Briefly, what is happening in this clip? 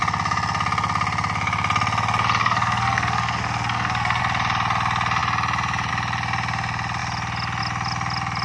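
Walk-behind hand tractor's small engine running steadily under load while it plows soil, growing fainter as the machine works away across the field.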